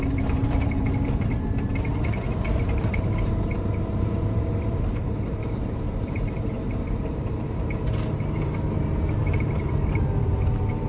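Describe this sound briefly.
Snow-removal motor grader's diesel engine running under load, heard from inside the cab. Its pitch shifts up and down several times, with a fast, regular ticking over it.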